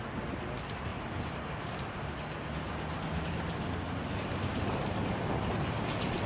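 Victorian Railways A2 class steam locomotive 986 approaching with its train of wooden carriages: a low rumble of locomotive and wheels that grows louder, with a few sharp clicks.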